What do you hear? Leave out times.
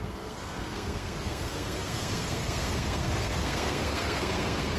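A city bus approaching and passing close.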